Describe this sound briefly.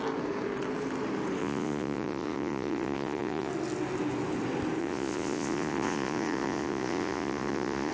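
A pack of limited late model stock cars racing on a paved oval, several engines running hard together, their notes rising and falling over one another as the cars circle the track.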